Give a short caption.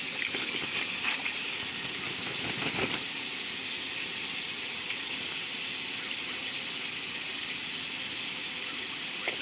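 A Muscovy duck bathing in a shallow puddle: scattered small splashes and drips of water as it dips its head and shakes.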